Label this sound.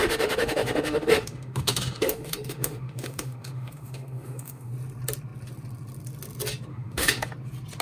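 scraper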